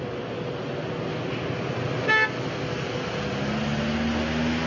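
Road traffic in floodwater: vehicle engines and tyres running through water as a steady background, with one short car horn toot a little over two seconds in. An engine's note comes up near the end.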